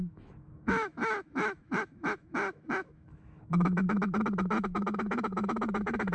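Mallard duck call blown close by: a descending run of six quacks, each falling in pitch and shorter than the last, then a long, fast, rattling feed call of about three and a half seconds, calling to mallards working the river.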